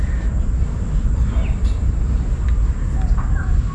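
Outdoor background: a steady low rumble with a thin high steady tone, and a few faint short bird chirps, one about one and a half seconds in and a couple near the end.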